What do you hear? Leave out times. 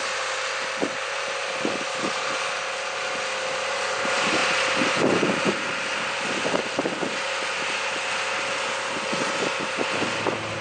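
A New Holland T7060 tractor's six-cylinder diesel engine runs as it pulls a Schuitemaker Robusta slurry tanker and injector across a field.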